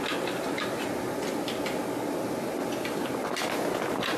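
LEGO plastic parts clicking as the assembled Voltron robot is handled and pressed together: a few faint ticks at first, then a quicker run of louder clacks near the end.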